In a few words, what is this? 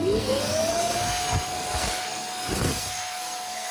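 hand dryer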